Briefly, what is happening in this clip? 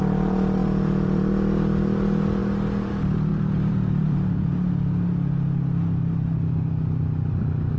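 Kawasaki Vulcan S 649cc parallel-twin motorcycles with aftermarket Arrow and Delkevic exhausts at riding speed. The nearer engine rises in pitch through the gears.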